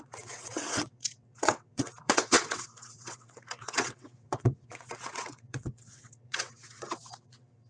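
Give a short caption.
Plastic shrink wrap crinkling and tearing as a sealed box of trading cards is unwrapped, with irregular clicks and taps of cardboard and card packs being handled. A steady low hum runs underneath.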